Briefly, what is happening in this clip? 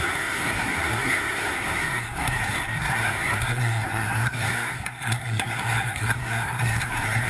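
Formula Offroad buggy's engine running hard under load and revving up and down as it climbs, heard through a camera mounted on the car.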